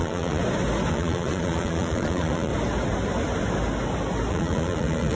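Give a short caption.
Waterfall pouring into a pool.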